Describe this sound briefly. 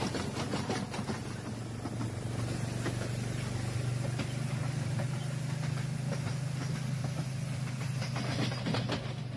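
A small narrow-gauge tourist train running, heard from inside its open carriage.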